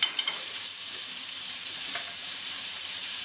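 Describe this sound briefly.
Diced onion and bits of meat sizzling steadily in an oiled nonstick frying pan over a gas flame.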